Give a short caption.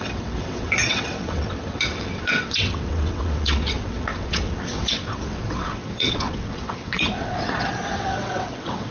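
Knife and fork clinking and scraping against a ceramic dinner plate.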